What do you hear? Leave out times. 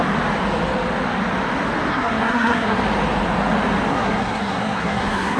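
Road traffic: a steady wash of engine and tyre noise from cars on a multi-lane road, with single passing cars swelling louder a few times.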